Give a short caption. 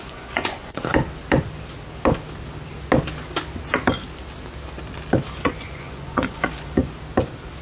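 Kitchen knife and cleaver cutting on a wooden chopping board.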